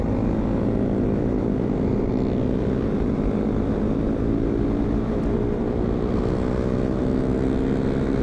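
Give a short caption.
Suzuki GSX-S150's single-cylinder engine running at steady revs while riding at speed, with wind rumble on the microphone.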